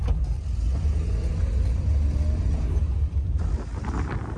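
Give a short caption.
Car engine and road noise heard from inside the cabin while driving on an unpaved road.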